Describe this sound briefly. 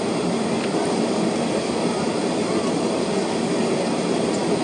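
Steady drone of an airliner's jet engines and cabin air, heard from inside the cabin as the plane taxis.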